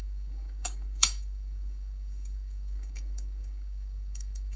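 Small sharp clicks from handling a plastic-cased variable capacitor and hook-type test-lead clips on its lugs: two louder clicks about a second in, then scattered faint ticks, over a steady low hum.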